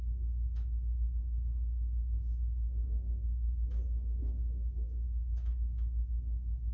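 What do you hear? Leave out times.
Steady low background rumble.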